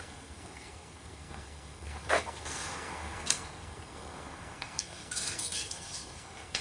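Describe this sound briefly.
Metal parts and tools being handled on a bicycle in a workshop.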